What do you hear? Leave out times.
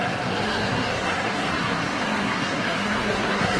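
Steady background noise of road traffic.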